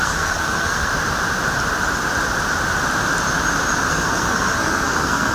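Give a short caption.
Steady outdoor background noise, an even low rush with no distinct events, and a few faint, thin, high squeaks now and then.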